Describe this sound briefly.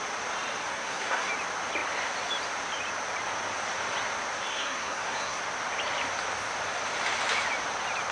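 Forest ambience: a steady high-pitched insect drone over an even hiss, with a few faint short chirps scattered through it.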